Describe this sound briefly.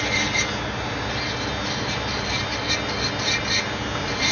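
Electric nail drill with an acrylic cuticle safety bit filing acrylic at a nail's cuticle area, in short repeated scraping passes with a faint high whine now and then.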